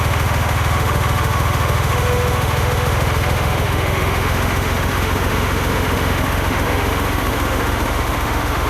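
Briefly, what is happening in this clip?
Ford 4610 tractor's three-cylinder diesel engine running steadily at a constant speed, heard close up.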